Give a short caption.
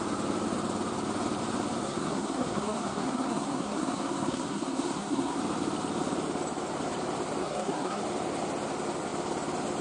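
Mobile rice-milling machine running steadily, its engine and mill going without letup as paddy is milled.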